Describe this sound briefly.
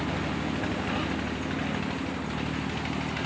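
Small stationary engine driving a clay brick extruder (pug mill), running steadily with an even, fast beat.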